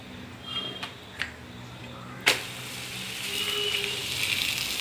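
A rolled puran poli goes onto a hot oiled tawa with a sharp tap about halfway through, and from then on it sizzles steadily, the frying hiss growing louder toward the end.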